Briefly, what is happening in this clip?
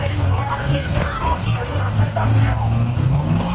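Several demolition derby car engines revving and running hard, their pitch rising and falling again and again, over the voices of the crowd.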